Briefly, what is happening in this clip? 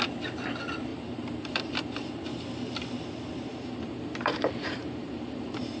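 A few short knocks and clicks of a connector, wire and tools being handled on a wooden workbench.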